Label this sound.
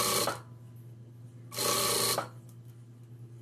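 sewing machine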